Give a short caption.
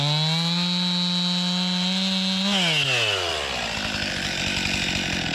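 A chainsaw runs at high revs, its pitch sagging and climbing again as it is loaded and freed.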